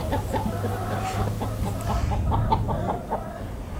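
A flock of hens clucking, with short calls from several birds overlapping throughout.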